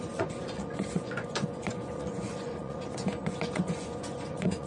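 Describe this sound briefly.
Scattered light taps and rustling of green tomato slices being pressed and turned in dry fish-fry breading in a plastic bowl, over a faint steady hum.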